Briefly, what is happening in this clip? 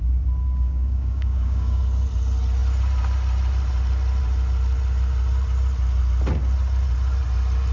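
2001 Dodge Viper GTS ACR's 8.0-litre V10 idling steadily, its sound concentrated very low.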